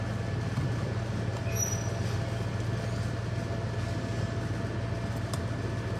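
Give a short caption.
Steady mechanical hum of a kitchen appliance, with a few sharp knocks of cookware or utensils.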